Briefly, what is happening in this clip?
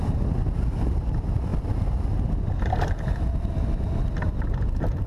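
Steady rush of wind over the microphone of a camera mounted on a hang glider in flight.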